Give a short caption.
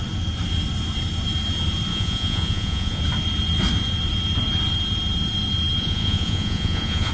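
Steam locomotive No. 89 of the Strasburg Rail Road moving slowly with its coach: a steady low rumble under a thin, steady high tone.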